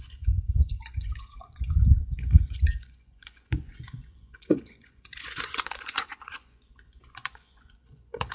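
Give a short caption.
Lemonade poured from a plastic jug into a glass, with a low rumble under the pour.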